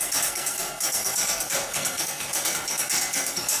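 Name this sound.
whisk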